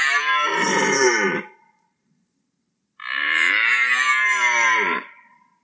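Red deer stag roaring in the rut: one long roar ending about two seconds in, then a second starting about three seconds in that drops in pitch as it dies away.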